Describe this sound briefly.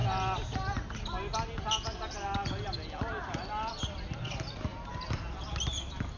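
Voices of players and onlookers calling out on an outdoor basketball court, over a basketball bouncing on the court surface as it is dribbled. One louder shout late on.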